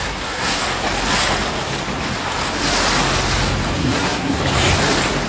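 Boat under way: a low steady engine hum under the rush of water along the hull, with wind buffeting the microphone.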